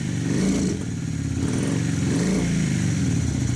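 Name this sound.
motorcycle engine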